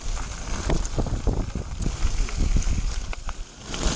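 A mountain bike rolling over a loose gravel track, with tyres crunching on stones and the bike rattling over the bumps. There is a sharp knock about a second in, and wind rumbles on the microphone.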